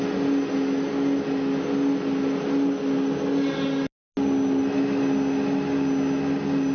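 CNC router spindle cutting a plywood sheet on a DWC5100 gantry router: a steady hum with a slight pulse over an even rushing noise of the cut and dust extraction. The sound cuts out completely for a split second a little past halfway.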